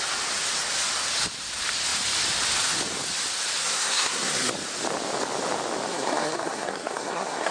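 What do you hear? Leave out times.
Skis sliding over packed snow with a steady hiss and scrape, mixed with wind on the microphone.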